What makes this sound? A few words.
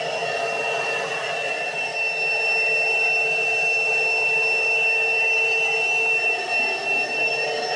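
vacuum cleaner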